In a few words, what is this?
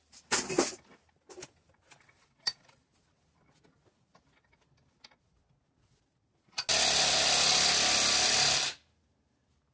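power tool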